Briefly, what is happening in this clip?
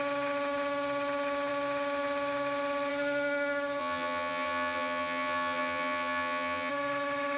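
CNC milling machine spindle running with an end mill cutting an aluminium plate: a steady whine over cutting noise.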